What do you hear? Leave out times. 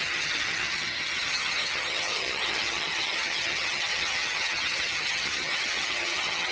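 Sawmill saw cutting through a large teak log: a steady, even hiss that runs on without a break.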